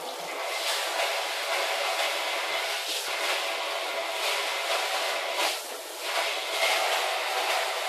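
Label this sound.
shower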